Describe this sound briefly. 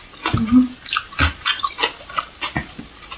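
A person chewing a mouthful of spicy raw seafood salad with fresh herbs, heard close and quiet: irregular wet smacks and soft crunches.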